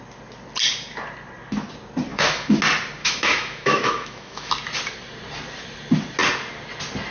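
Eggs being cracked on the rim of a mixing bowl and their shells broken open: a series of sharp taps and cracks, a quick cluster about two seconds in and another single crack about six seconds in.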